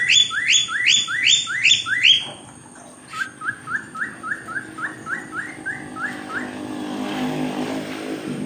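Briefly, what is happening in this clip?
Cockatiel singing.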